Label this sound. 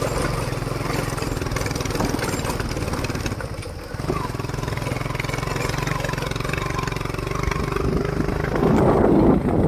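motorcycle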